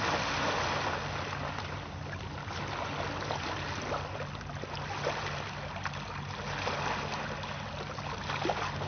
Petite jetée derrière l'hôtel Ibis. Ressac de la mer de part et d'autre de la jetée, et drone oscillant et grave d'un chalutier lointain.
Roscoff, France, 5 July, 08:20